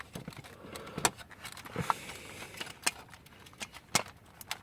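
Plastic parts of a DX Grand Bird transforming robot toy clicking and knocking as they are turned and their pegs pushed into holes: a handful of separate sharp clicks.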